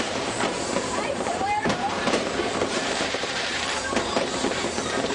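Fireworks going off in a dense, unbroken run of overlapping bangs and crackles.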